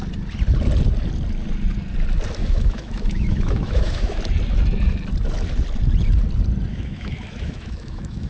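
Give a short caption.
Wind buffeting the microphone in gusts, a low rumble that swells and fades.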